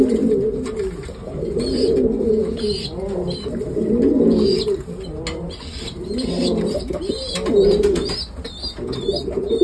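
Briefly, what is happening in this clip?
Domestic pigeons cooing in low rolling phrases, mixed with short high squeaks and wing flapping from squabs begging to be fed by the adult.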